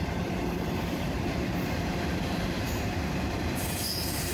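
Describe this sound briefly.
Double-stack intermodal freight cars rolling past below with a steady rumble of wheels on rail.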